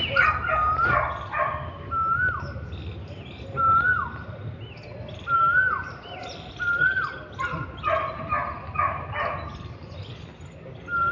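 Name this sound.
dog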